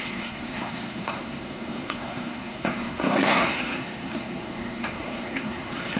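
Water at a gentle boil bubbling softly in a pot, with a stainless mesh skimmer dipping and scraping as foam is skimmed off. There are a few light metal clicks and one louder swish about halfway through.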